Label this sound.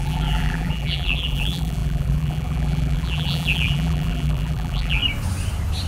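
bird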